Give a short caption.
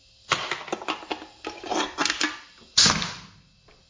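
Homemade pneumatic can crusher being worked again and again: a dozen or more sharp clanks and knocks as the air cylinder's ram is fired down onto aluminium cans and the cans are loaded and knocked out of the steel frame.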